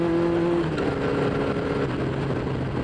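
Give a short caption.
Honda CB500 Four's inline four-cylinder engine running on the road, its note holding steady.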